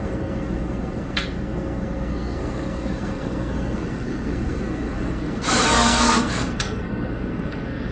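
Roland FJ-50 wide-format printer running its media setup after the setup button is pressed, its carriage moving across to measure the width of the loaded material. A steady low machine hum, a sharp click about a second in, and a louder motor whir about five and a half seconds in that lasts under a second.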